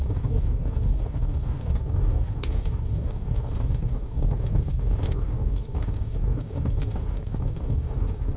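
Low, steady rumbling noise with scattered crackles and clicks.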